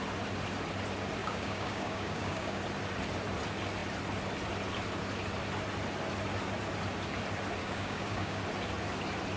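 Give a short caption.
Linear diaphragm pond air pump humming steadily under a constant rushing noise.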